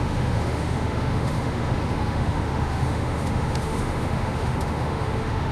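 Steady drone of a car at speed heard from inside the cabin: engine and tyre noise heaviest in the low end. The windscreen wipers are running, with a faint click near the start.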